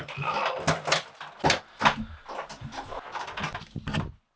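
Refrigerator door pulled open, followed by a run of knocks, clicks and clatter from handling kitchen things such as a pot. The sound cuts off suddenly near the end.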